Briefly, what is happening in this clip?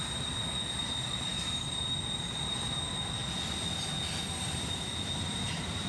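Norfolk Southern double-stack intermodal freight train passing.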